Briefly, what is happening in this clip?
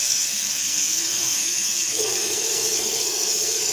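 Air blown through the engine's cooling passages, a loud steady hiss as it forces pink coolant to spray out of the open thermostat housing.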